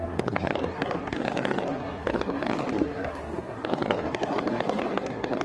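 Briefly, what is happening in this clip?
Fireworks display: a rapid, unbroken run of crackles and bangs from many aerial shells bursting at once.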